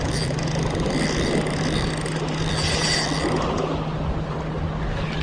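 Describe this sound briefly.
Small waves washing and splashing against the granite boulders of a jetty, with a steady low hum underneath.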